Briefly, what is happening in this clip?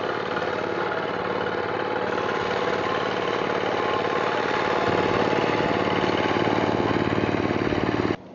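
Two-wheel walking tractors' single-cylinder diesel engines running steadily under load as they pull ploughs on cage wheels through a flooded rice paddy.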